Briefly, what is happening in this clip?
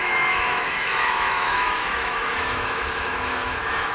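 A faint steady hum in the background.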